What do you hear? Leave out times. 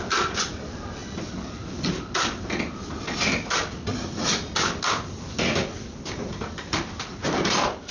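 Metal putty knife scraping joint compound off a hand trowel and along fibre-cement ceiling board seams: short, irregular scrapes and clicks.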